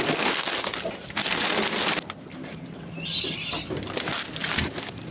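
Rustling and scraping in several short bursts as a gloved hand works inside the opened swivel hub housing of a Toyota Land Cruiser's front axle.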